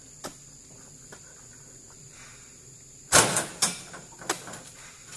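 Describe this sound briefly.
Scattered sharp knocks and thuds in a few clusters.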